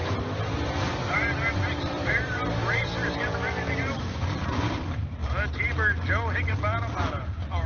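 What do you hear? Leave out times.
Nostalgia gasser drag cars' engines revving and running hard down the strip, the engine pitch sweeping up and down.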